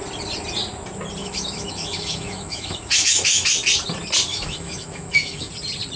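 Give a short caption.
Pet lovebirds chirping in short bursts.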